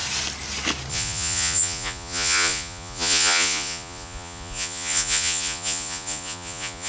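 Gloved hands patting and smoothing wet hypertufa mix (Portland cement, sand, peat moss and perlite) over a mold lying on plastic sheeting: scattered soft pats, scrapes and rustles, with two louder swishes about two and three seconds in.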